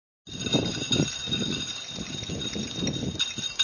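Dog cart rolling over asphalt behind two trotting Bouviers des Flandres: an uneven rumble and knocking of the wheels and frame, about two or three knocks a second, with metal clicking and jingling of the cart and harness hardware.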